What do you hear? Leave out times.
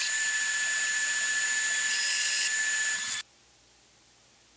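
Belt grinder running with a steady high whine and hiss as a thin umbrella rib is ground against the belt.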